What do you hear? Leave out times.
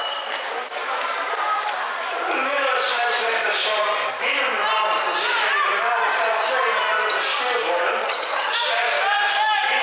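Basketball bouncing on a sports-hall court amid indistinct shouting from players and onlookers, echoing in the large hall, with short high squeaks now and then.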